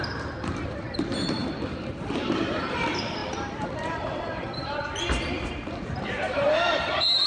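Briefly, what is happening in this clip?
Basketball dribbling and bouncing on a hardwood gym floor during a youth game, with players' and spectators' voices echoing in the large hall.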